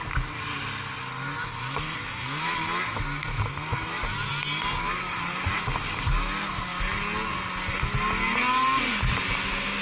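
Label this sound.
snowmobile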